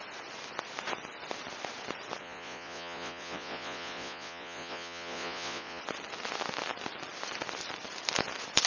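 Dry straw bedding rustling and crackling with many small clicks as wolves move in it and an adult wolf nuzzles the camera close to its microphone. Near the end come louder bumps and scrapes as the wolf knocks the camera about.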